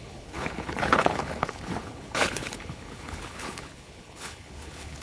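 Footsteps crunching and crackling through dry leaves, grass and bamboo stalks, loudest during the first half, then fainter scattered crackles.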